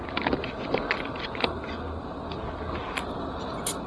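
A coffee bag crinkling and crackling in the hands as it is pulled open, a scatter of small crackles with one sharper crack near the end.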